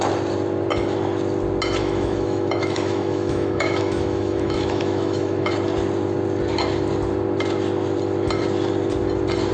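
Hands mixing cut lemon pieces with sugar and salt in a glass bowl: scattered faint clicks and taps against the glass over a steady low hum.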